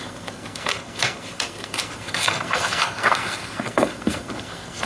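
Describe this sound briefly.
Notebook pages being turned and handled: paper rustling and flapping in short bursts with light taps.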